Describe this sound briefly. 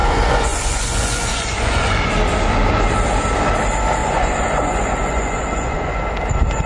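A locomotive-hauled freight train running through the station.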